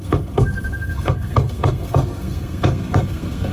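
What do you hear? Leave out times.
Cleaver chopping on a chopping block.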